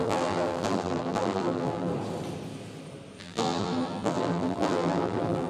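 Loud, regular thumps, a little under two a second, over a low steady drone; they pause briefly about two and a half seconds in, then resume.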